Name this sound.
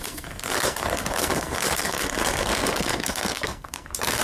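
plastic bag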